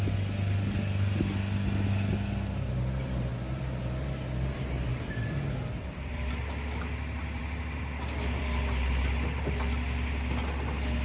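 Diesel engines running steadily: first a forestry machine's engine, then, from about six seconds in, a lower-pitched engine as a log truck drives along the forest road.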